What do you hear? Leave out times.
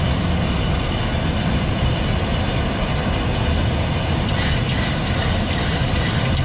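Steady flight-deck noise of a Boeing 737-800 on approach.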